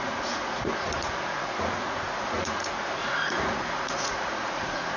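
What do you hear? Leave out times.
Scattered small metallic clicks and taps from a screwdriver and small jet parts against the body of a disassembled Aisan carburetor, over a faint steady hiss. The clicks come irregularly.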